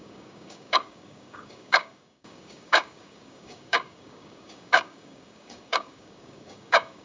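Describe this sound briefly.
Quartz twin-bell alarm clock ticking steadily: sharp, even ticks.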